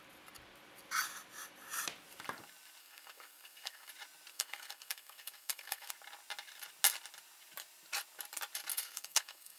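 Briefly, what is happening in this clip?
Hollow plastic drill battery casing and power cable being handled and fitted together.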